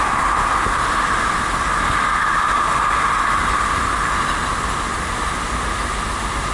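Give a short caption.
ST44 (M62-class) diesel-electric locomotive's two-stroke V12 diesel working hard as it pulls away with a freight train.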